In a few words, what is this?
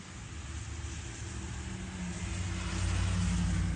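goose, vehicle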